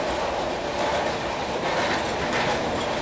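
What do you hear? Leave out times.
Mandovi Express passenger train running at speed through a tunnel, heard at an open coach door: a loud, steady noise of wheels on rail, with repeated clickety-clack as the wheels pass over rail joints.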